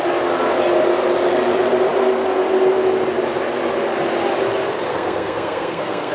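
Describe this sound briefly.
A pack of stock car engines running together on the track, a steady loud drone whose engine notes waver slightly as the field goes by.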